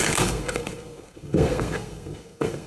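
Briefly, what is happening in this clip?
Seal sticker being peeled and torn off a cardboard phone box.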